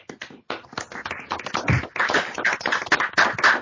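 Applause from several people clapping into their video-call microphones: a few scattered claps at first, thickening into dense clapping from about two seconds in.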